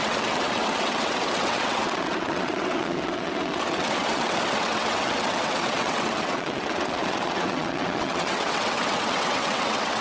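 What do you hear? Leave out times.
Sustained machine-gun fire in long, nearly unbroken bursts, loud and dense.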